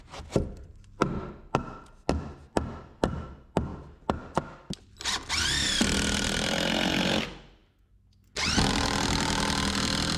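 A run of sharp knocks, about two a second, then a power drill running twice, about two seconds each with a short pause between, spinning up at the start of each run, as screws are driven for the solar panel mounting brackets.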